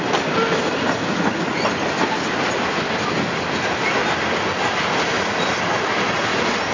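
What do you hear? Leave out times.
Freight train of covered hopper cars rolling past close by: a steady rumble of steel wheels on rail, with the clickety-clack of wheels crossing rail joints.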